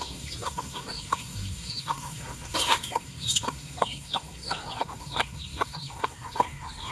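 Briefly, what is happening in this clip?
A flock of chickens clucking and chirping, with many short clicks throughout.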